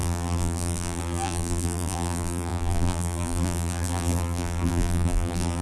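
Outdoor ambience: a steady low rumble with faint distant voices and a few faint short chirps.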